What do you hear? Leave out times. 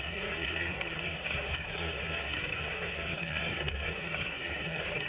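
Sbarro Spyder sports-racing car's engine running steadily at low pit-lane speed, heard from the open cockpit.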